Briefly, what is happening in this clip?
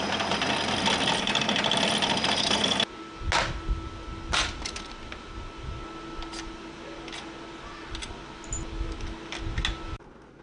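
A blue metal tap-and-die set case being handled and opened.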